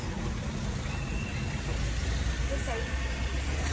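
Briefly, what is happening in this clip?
Steady low rumble of a car's engine and tyres on the road, heard from inside the cabin while it drives.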